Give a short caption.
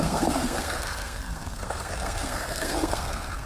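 Lake water lapping and splashing at the surface.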